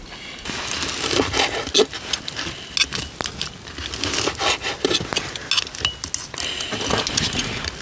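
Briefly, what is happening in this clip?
Knife sawing through a grilled steak on a wooden cutting board.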